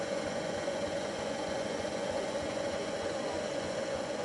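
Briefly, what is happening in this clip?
A tractor engine running steadily at a constant speed, with no revving.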